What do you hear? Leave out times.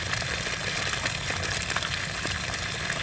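Steady rush of running water, an even hiss with no rhythm or pauses.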